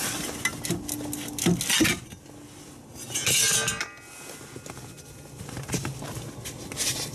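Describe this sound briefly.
A ratcheting screwdriver clicking in quick, irregular runs as it backs screws out of the plastic trim under the dash.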